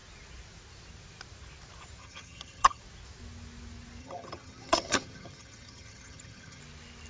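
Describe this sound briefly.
Scattered hard plastic clicks and knocks from handling the pull-out capsule holder of a Makita cordless coffee maker.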